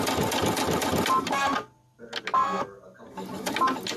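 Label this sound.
sewing machine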